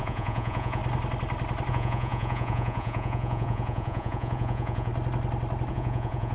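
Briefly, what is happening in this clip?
1971 Honda CL175's parallel-twin engine kick-started after a decompression kick.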